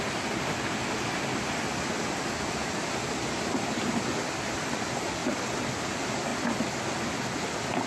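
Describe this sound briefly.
Small mountain stream cascading over rocks in a steady, even rush of water. A few short sharp knocks stand out against it now and then.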